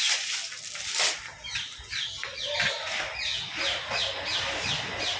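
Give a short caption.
Rustling and handling of a muslin silk suit piece as it is unfolded.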